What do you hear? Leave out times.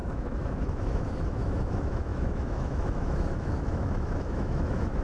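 Bajaj Platina single-cylinder motorcycle being ridden at steady speed through a road tunnel, its engine drone mixed with a steady rush of wind and road noise.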